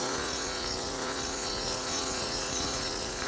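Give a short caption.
Woodward Fab pneumatic planishing hammer running continuously, its air-driven hammer rapidly pounding sheet metal against the anvil with a steady, fast buzzing chatter as it raises a dimple in the metal.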